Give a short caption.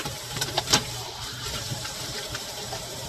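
Dishes and kitchenware clinking and knocking against each other in a string of sharp separate hits.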